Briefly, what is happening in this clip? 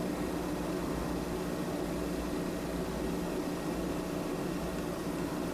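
Steady room background.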